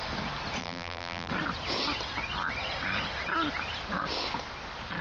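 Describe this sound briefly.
A white German shepherd and its six-week-old puppy play-fighting.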